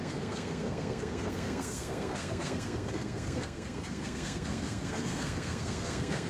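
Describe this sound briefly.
Freight train cars rolling past: a loud, steady rumble of steel wheels on rail, with the clickety-clack of wheels over rail joints.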